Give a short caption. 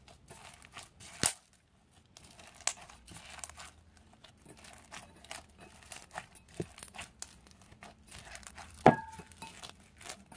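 Slime being kneaded with foam beads worked into it: a steady run of small crunchy crackles.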